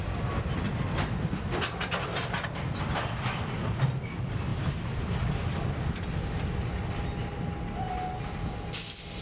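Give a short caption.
EMD GP38-2 and GP40-2 diesel locomotives moving slowly past at close range, their two-stroke V16 engines running with a steady low rumble.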